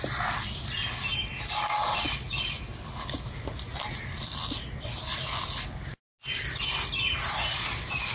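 Hands squishing and kneading a soft mashed potato-and-pea paste in a terracotta bowl: faint, irregular squelches and rustles, with a brief cut to silence a little after six seconds.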